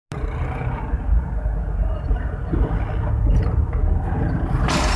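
Low, steady engine and road rumble of a moving vehicle, heard from inside it, with a rise in hiss near the end.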